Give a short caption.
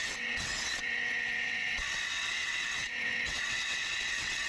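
Bench grinder's abrasive wheel grinding a steel axe blank: a steady, harsh grinding hiss, broken a few times where the metal briefly comes off the wheel.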